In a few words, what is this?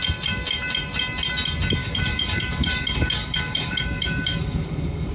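crossing bell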